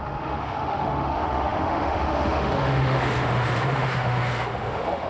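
A short regional passenger train passes over a level crossing at speed: a rush of wheel and rolling noise swells up, carries a quick run of wheel clicks over the crossing rails past the middle, and dies away as the train leaves.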